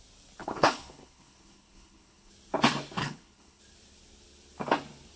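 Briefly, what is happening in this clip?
Hard knocks.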